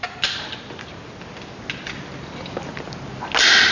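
A few faint taps, then one loud, sharp hit about three and a half seconds in: a nylon hammer tapping the inner olive (hose insert) into the end of a cut hydraulic disc-brake hose so that it seats fully.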